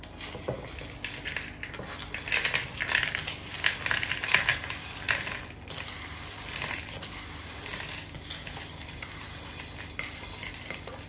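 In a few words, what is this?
dishes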